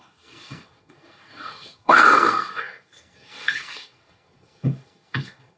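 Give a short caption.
Hard drives and cables being handled on a wooden desk: scattered light knocks and dull thuds.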